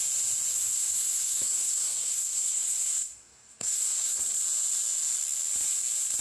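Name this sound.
welding arc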